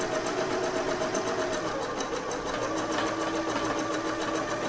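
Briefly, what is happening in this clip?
Janome HC8100 computerised sewing machine running steadily while sewing a zigzag stitch.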